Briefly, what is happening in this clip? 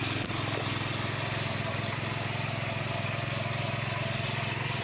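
Maijo M700 ECO 7 hp petrol power weeder running steadily under load, its rotary tines tilling soil.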